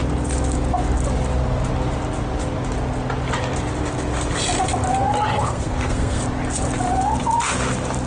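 Brown ex-battery hens giving a few soft clucks and short rising calls, mostly in the second half, with scattered light taps.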